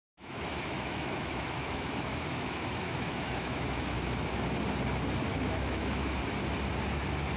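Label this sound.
waterfall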